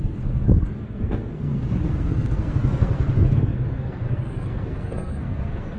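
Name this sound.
vehicle engine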